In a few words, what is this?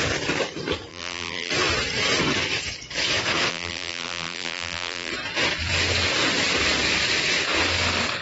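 plastic sheeting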